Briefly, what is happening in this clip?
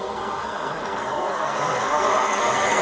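Steel rod being pressed into a 3D-printed plastic worm gear in a vise as a tight interference fit.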